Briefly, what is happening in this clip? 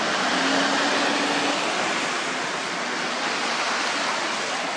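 Steady rush of floodwater flowing.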